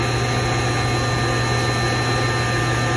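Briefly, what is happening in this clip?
Hardinge HLV-H-EM toolroom lathe running with its power feed driving the cross slide in reverse: a steady low hum with a few thin, constant high whines over it.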